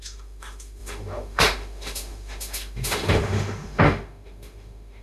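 Kitchen wall-cupboard door being opened: a sharp click about one and a half seconds in, then a louder knock about four seconds in.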